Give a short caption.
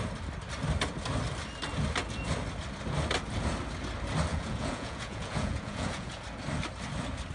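A tractor-drawn small square hay baler at work.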